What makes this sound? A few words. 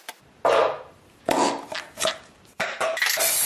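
spray can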